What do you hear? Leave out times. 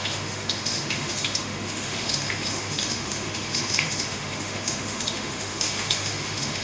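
Sweet tamarind and jaggery chutney boiling on high flame on the stove: a steady hiss with irregular bubbling pops and crackles.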